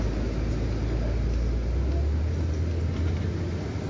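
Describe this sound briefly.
City bus in motion heard from inside the cabin: a steady low engine drone with road noise.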